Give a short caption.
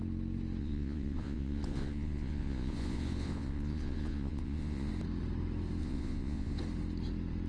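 Kawasaki Z750R's inline-four motorcycle engine idling steadily.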